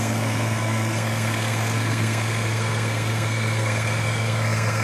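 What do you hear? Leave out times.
John Deere 630 combine harvester's 95 hp Perkins diesel engine and threshing machinery running steadily under harvesting load: a continuous low drone with a strong steady hum.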